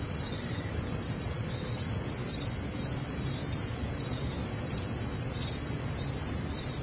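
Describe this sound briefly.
Steady chorus of chirping insects, a high, evenly pulsing trill that goes on without a break.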